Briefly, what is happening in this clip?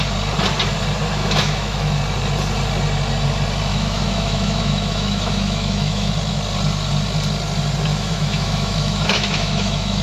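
XCMG XE55DA mini excavator's diesel engine running steadily as the machine digs, with intermittent knocks and clanks from the bucket and boom working the ground.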